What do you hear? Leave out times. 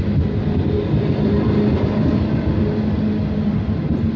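Indian Pacific's stainless-steel passenger carriages rolling past on the track, wheels clattering over the rails with frequent irregular clicks over a steady low hum.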